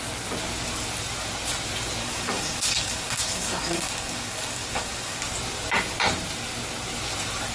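Smashed plantains (tostones) frying in a pan of hot oil, a faint steady sizzle. A few sharp clicks of kitchen utensils come through it, the loudest two in quick succession about five and a half seconds in.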